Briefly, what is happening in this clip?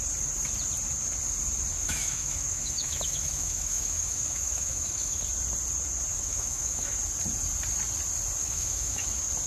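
Insects trilling in one steady, high-pitched drone over a low background rumble.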